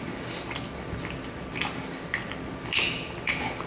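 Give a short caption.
A person chewing and smacking their lips while eating chicken, close to the microphone. It comes as a string of sharp, irregular clicks and smacks.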